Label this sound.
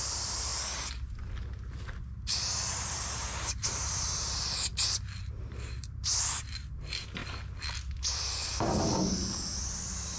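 spray paint can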